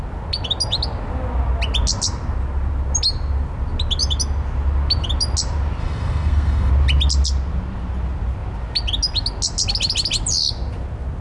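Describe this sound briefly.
Caged European goldfinch singing.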